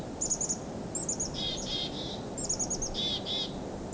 Soundscapes > Nature
AMBAlpn RaeLakes Cicadas, Birdsong, Distant Wind 02 ShaneVincent PCT25 20250708
General alpine lake ambience. Birds, cicadas, mountain wind This recording, along with the others in this pack, were taken during a 50-day backpacking trip along a 1000 mile section of the Pacific Crest Trail during the summer of 2025. Microphone: AKG 214 Microphone Configuration: Stereo AB Recording Device: Zoom F3 Field Recorder
afternoon, birds, cicadas, field-recording, wind